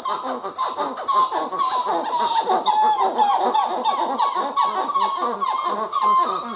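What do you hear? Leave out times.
Dusky titi monkeys calling in a fast, continuous run of repeated notes, the loud call they use to claim their territory.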